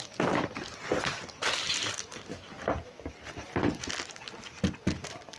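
Boxed suit fabrics being handled on a shop counter: a string of light knocks and rustles of cardboard boxes and their packaging, about one a second.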